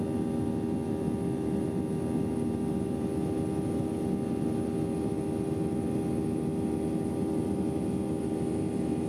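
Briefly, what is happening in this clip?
Airliner's turbofan engines and rushing air heard from inside the passenger cabin while climbing after takeoff. It is a steady, unbroken drone with several constant hum tones and a thin high whine.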